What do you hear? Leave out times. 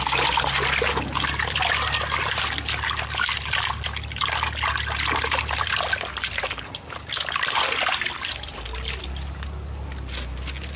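Water sloshing and splashing in a plastic basin as hands scrub and wash cut snake meat.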